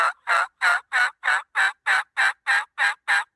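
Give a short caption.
Hen-turkey calls on a diaphragm mouth call, meant to make gobblers answer. There are two loud runs of evenly spaced notes.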